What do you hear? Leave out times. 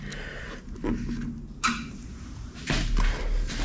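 Hard 3D-printed plastic being handled.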